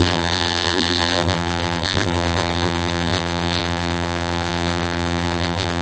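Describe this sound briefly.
Handheld camera being moved and set down on a wooden floor.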